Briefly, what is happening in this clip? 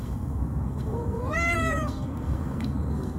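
Calico cat meowing: the tail of one meow.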